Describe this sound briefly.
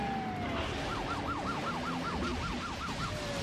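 Police car siren: a long falling wail.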